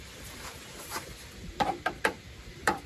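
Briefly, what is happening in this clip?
Light clinks and knocks of a metal ladle against a steel pan and lid while pork miso soup is ladled into a wooden bowl, with small splashes of the soup.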